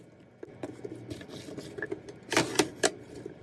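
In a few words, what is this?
knife chopping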